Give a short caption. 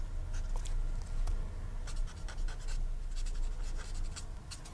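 Alcohol marker tip scratching and dabbing on paper in many quick, short, irregular strokes, over a low steady hum.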